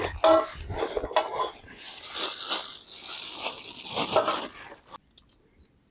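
A few sharp knife clicks as vegetables are cut, then a clear plastic packet crinkling and tearing for a second or two.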